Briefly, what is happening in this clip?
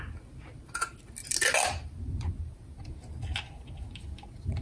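Plastic test-strip bottle being handled as its cap is opened and a strip is taken out.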